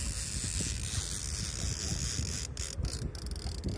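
A hooked salmon splashing at the surface beside the boat under a steady rush of wind noise, which cuts off about two and a half seconds in. Then come a few sharp clicks and a quick run of fine ticks.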